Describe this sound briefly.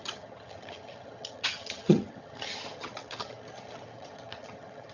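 Blue painter's tape being pulled off its roll and pressed onto a motorcycle helmet's chin: scattered small clicks and rustles.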